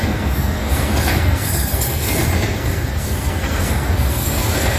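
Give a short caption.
Intermodal freight train rolling past on steel rails: a steady rumble of wheels and cars, with occasional sharp clacks as wheels cross rail joints.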